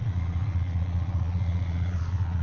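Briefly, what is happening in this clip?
Steady low rumble of idling diesel semi trucks.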